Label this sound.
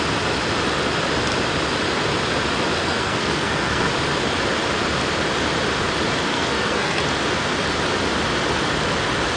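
camp stove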